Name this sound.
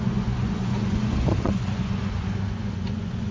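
car engine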